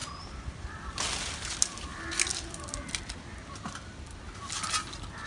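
Mango tree leaves rustling, with a few short sharp clicks and knocks as a raw green mango is pulled from the branch by hand and handled; the longest rustle comes about one and a half seconds in.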